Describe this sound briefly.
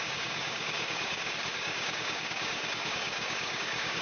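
Kawasaki Ninja 300's parallel-twin engine idling steadily, heard close through a camera bolted to its fuel tank.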